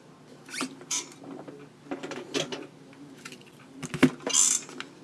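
Workbench handling noises off to the side: a few clicks and creaks, a sharp knock a little after four seconds, then a short scrape, as soldering tools are moved and set down.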